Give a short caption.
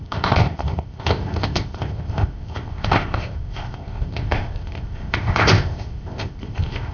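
Small screwdriver taking out a laptop's bottom-case screws: faint, irregular light clicks and taps as the bit seats in each screw and turns it out, with an occasional louder tick.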